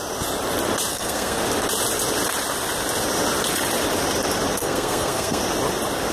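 Dry bamboo stems and dead leaves rustling and crackling as someone pushes and crawls through dense undergrowth, with a few sharp snaps of twigs.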